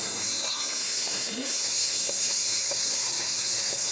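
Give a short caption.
Open freight wagons (gondola cars) of a long train rolling past close by: a steady rush of steel wheels on rail, with frequent small clicks and knocks from the wheels and couplings.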